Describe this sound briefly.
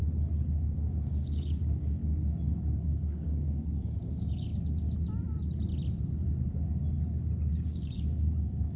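Outdoor pond-side ambience.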